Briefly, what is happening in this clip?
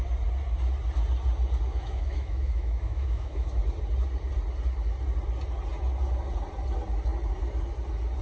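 South Western Railway Class 455 electric train passing: a steady deep rumble of wheels on the rails.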